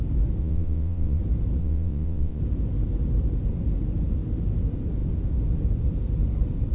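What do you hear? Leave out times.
Cabin noise inside an Airbus A320 on its landing approach: the steady low rumble of the engines and rushing air, with a faint steady hum running through it.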